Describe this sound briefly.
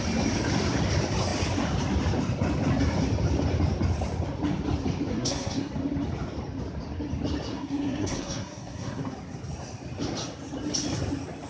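Freight train cars rolling past: a steady rumble and clatter of steel wheels on the rails, with covered hoppers giving way to autorack cars.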